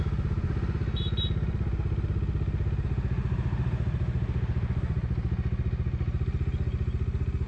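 Bajaj Dominar 400's single-cylinder engine running at a steady cruise, heard from on the moving motorcycle, its exhaust pulses rapid and even.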